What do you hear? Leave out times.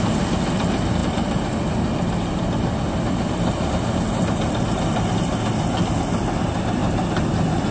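Preet 987 combine harvester running steadily as it cuts standing wheat, a constant engine drone.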